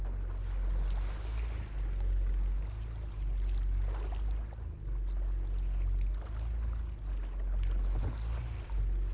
Curonian lagoon. Historical wooden boat strugling with wind. Recorded with tiny Instamic recorder.